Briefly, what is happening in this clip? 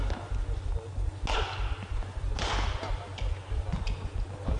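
Badminton rally: rackets striking the shuttlecock in a string of sharp hits.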